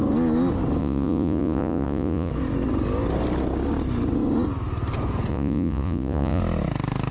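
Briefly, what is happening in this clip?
Yamaha YZ125X two-stroke dirt bike engine revving up and easing off again and again as it is raced over rough ground, with clattering and scraping from the bike.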